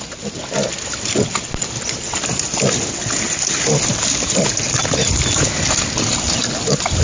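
Piglets giving short grunts now and then as they root and forage in the dirt, with a single sharp click just under one and a half seconds in.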